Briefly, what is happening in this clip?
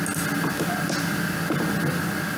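A few faint, sharp clicks of a computer mouse, scattered over quiet room tone.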